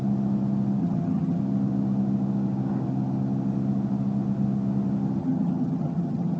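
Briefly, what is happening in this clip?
Diesel engine of an Eschlböck Biber 84 truck-mounted wood chipper running at a steady low hum while its hydraulic loading crane unfolds.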